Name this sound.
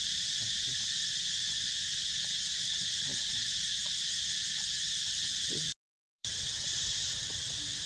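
insects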